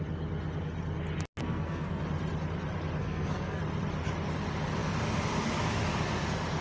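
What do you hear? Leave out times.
A double-deck bus's diesel engine idling steadily while the bus stands at a stop with its doors open.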